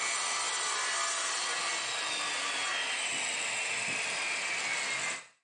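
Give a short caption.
Circular saw cutting through plywood.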